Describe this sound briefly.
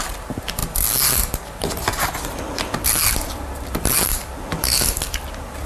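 A handheld adhesive applicator drawn in short strokes across the back of a card panel resting on scrap paper, laying down glue for mounting.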